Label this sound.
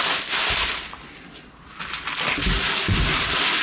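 plastic bag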